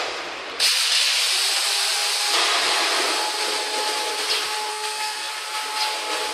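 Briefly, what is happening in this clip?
Compressed air hissing from a uPVC window welding machine's pneumatic system: a steady faint hiss.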